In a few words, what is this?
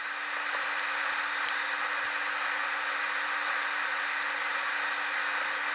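machine whir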